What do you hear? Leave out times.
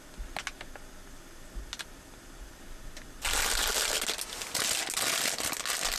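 Plastic food packaging crinkling as it is handled, in bouts.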